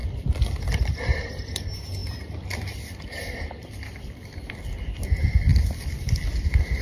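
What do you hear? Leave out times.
Spring onions being pulled from a raised garden bed and handled: leaves rustling and soil crackling in short irregular bursts over a low rumble.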